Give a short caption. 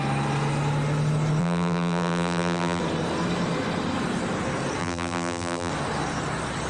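Steady highway traffic: cars and trucks passing by, their engine tones slowly falling in pitch as they go past.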